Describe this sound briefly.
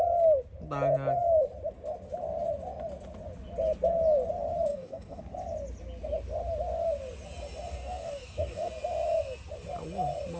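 Several caged Malaysian-strain spotted doves cooing, short arched coos following one another closely and overlapping throughout.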